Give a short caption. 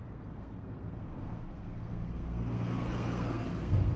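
A car engine revving and pulling away, its pitch gliding up and down.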